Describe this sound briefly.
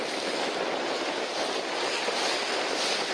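Wind on the microphone over choppy sea water, an even rushing noise.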